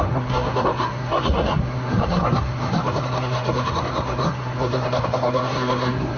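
Irregular rubbing and scraping strokes of hand work on a workpiece, over a steady low hum.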